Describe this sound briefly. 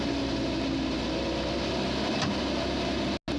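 JCB JS140 tracked excavator's diesel engine running steadily while it works, with a few sharp knocks of the bucket against rock and stone.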